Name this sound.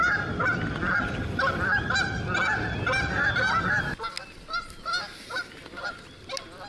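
goose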